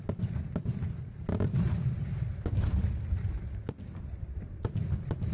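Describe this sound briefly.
Daytime fireworks shells bursting overhead: a rapid, irregular series of bangs and cracks.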